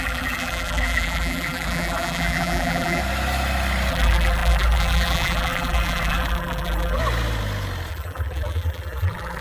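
Off-road jeep engine running with a low, steady note. It grows louder towards the middle, eases off about seven and a half seconds in, then picks up again briefly before cutting off.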